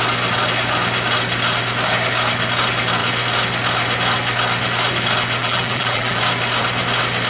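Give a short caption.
Metal lathe running under power, its gear train clattering steadily over a low motor hum.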